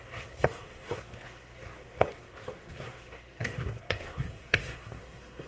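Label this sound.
stirring pan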